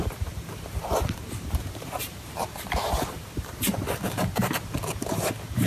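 Newborn Siberian husky puppies suckling from their mother: faint, irregular little sucking clicks and snuffles.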